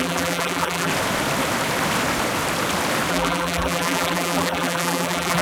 Rio y cascada
Stereo xy zoom h6. Alto El toro, Risaralda.
Cascada, Colombia, Rio, River, Water, Waterfall